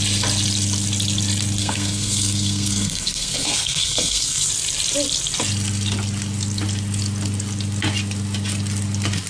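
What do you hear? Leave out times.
Oil sizzling as small chunks of food fry in a nonstick frying pan, with light clicks and scrapes of a spatula stirring them.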